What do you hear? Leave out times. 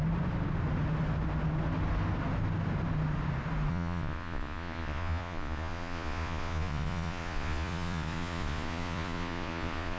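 Road traffic.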